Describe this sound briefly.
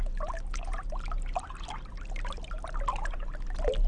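Running water trickling and pouring steadily, with a constant stream of small gurgling, bubbling blips.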